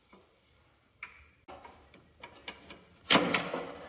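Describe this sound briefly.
A metal hydraulic quick-coupler being pushed and worked into its mounting bracket on a Cub Cadet 782 tractor frame: metal scraping and rubbing on metal with sharp clicks.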